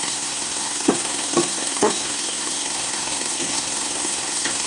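Stuart Double 10V twin-cylinder model steam engine running fast with a steady mechanical drone. Five sharp knocks at uneven intervals, three close together in the first half and two further apart later, come from the spinning crankshaft being struck to straighten a bend in it.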